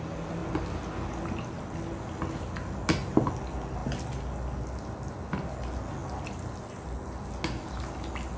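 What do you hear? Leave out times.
A pot of chicken noodle soup with cabbage cooking: soft liquid sounds over a steady low hum, with a few sharp clicks of a utensil against the pot.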